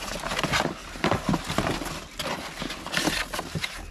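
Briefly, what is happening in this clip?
Cardboard box and metal detector parts being handled during unpacking: cardboard rustling and scraping, with irregular knocks and clicks as pieces are lifted out.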